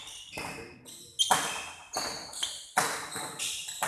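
Badminton doubles rally: racquets hitting a shuttlecock about six times in quick succession, roughly one sharp crack every three-quarters of a second, echoing in a large sports hall, with shoes squeaking on the court floor between strokes.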